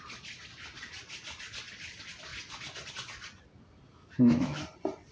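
Palms rubbing briskly together to spread a few drops of beard oil, a quick rhythmic swishing of about six strokes a second that stops about three seconds in.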